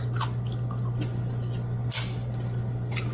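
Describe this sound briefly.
Close-up eating of steamed black mussels.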